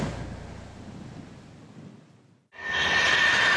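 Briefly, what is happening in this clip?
Combine harvester working through dry standing corn: a steady engine drone under the rattle and rush of the header and threshing.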